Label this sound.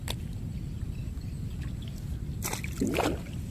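fish splash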